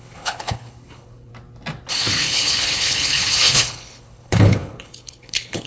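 Cordless electric screwdriver running for about two seconds, driving a screw into a laptop's plastic bottom case. A sharp knock follows about half a second after it stops, with light handling clicks before and after.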